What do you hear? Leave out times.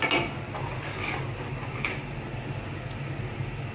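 A spoon knocking and clinking against a pan of boiling milk as it is stirred: a few separate clinks.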